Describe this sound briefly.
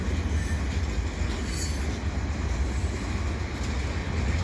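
Freight train rolling slowly past.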